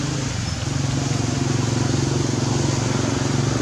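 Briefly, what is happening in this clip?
A steady low motor hum over outdoor background noise.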